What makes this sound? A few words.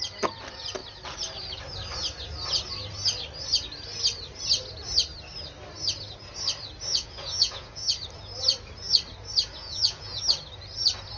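chicks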